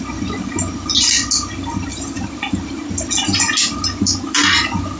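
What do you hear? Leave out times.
Kakara pitha deep-frying in hot oil in a kadai: the oil sizzles with many irregular crackles and pops.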